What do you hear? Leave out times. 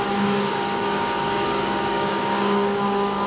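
CNC milling machine cutting a pocket with an end mill on a traditional racetrack toolpath. A steady, loud pitched tone from the spindle and cutter sits over an even hiss from the chip and coolant spray.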